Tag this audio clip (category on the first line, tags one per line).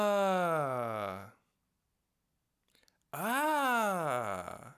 Speech > Solo speech
ahh
audience
crowd
oh
ooh